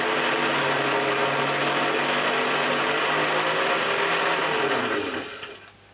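The small electric motor and gearbox of a Lionel Burro crane running with a loud mechanical whine. Its pitch sags and it stops about five seconds in, leaving a faint low steady hum.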